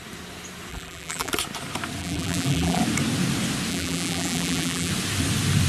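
A few sharp clicks about a second in, then a low rumbling noise on the microphone that builds up and holds to the end.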